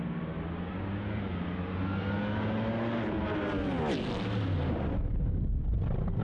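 Supercharged drag-racing car engine running loud, then passing by with a steep drop in pitch about three and a half seconds in, followed by a low rumble as it moves away.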